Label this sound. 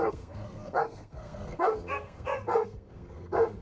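dog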